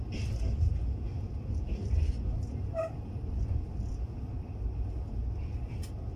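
Steady low rumble of a moving passenger train, heard from inside the coach, with a few sharp clicks along the way.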